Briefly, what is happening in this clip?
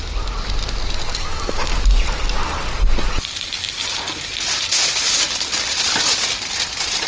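A wood fire crackles in a small stainless-steel camp wood stove over a steady background noise.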